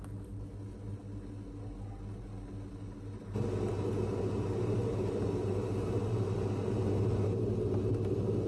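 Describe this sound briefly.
A loud, steady mechanical whir over a low hum.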